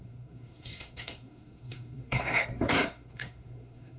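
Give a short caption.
Scissors snipping through a paper sticker sheet.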